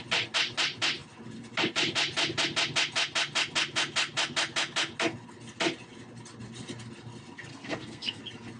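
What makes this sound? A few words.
hammer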